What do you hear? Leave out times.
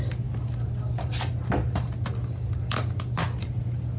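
A plastic Blu-ray case being handled and opened.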